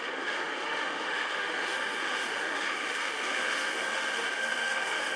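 Helicopter in flight: steady rotor and engine noise with a thin, high turbine whine.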